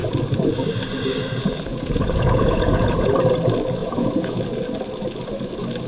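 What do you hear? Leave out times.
Scuba diver's regulator breathing: a short hiss on each inhale.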